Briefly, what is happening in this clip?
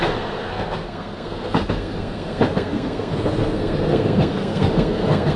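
KiHa 40 diesel railcar running at speed, heard from inside the car: a steady rumble of wheels and engine, with the clickety-clack of the wheels over rail joints.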